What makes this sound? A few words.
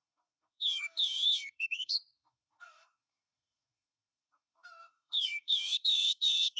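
magpie-robin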